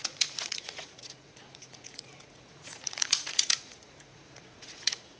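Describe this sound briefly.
Crinkly plastic snack bag being torn open and handled, in several irregular rustling bursts.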